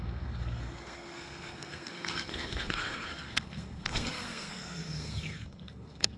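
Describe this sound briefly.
Baitcasting reel during a cast: the spool whirs as line pays out, falling in pitch as it slows.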